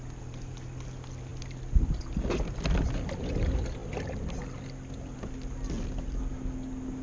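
Handling noise aboard a plastic fishing kayak during a cast: a sharp knock about two seconds in, then a couple of seconds of clatter and rustle, over a steady low hum.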